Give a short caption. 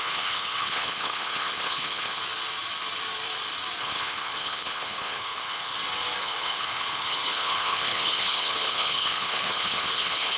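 Horizontal band sawmill cutting a pine log: a steady hissing, whining blade noise over machine running.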